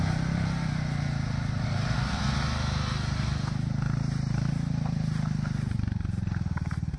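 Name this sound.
motorcycle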